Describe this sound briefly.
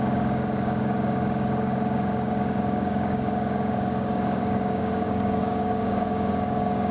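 Piper Cherokee's piston engine and propeller running steadily, heard from inside the cabin, on a landing approach.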